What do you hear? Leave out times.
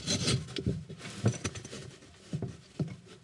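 Gloved hand handling a metal oven fan blade that is seized on its motor shaft: irregular light knocks, taps and rubbing.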